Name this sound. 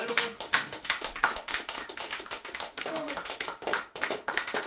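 applause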